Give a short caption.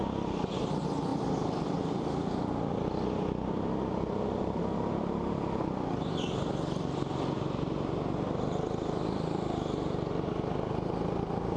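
Petrol go-kart engine running hard, close to the microphone, its pitch rising on the straights and dropping into the corners. Short high squeals a few times, from the tyres sliding on the concrete floor.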